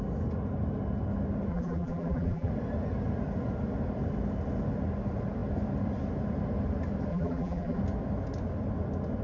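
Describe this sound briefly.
Steady rumble and hum inside a Shinkansen passenger car, with an even low noise and two constant droning tones.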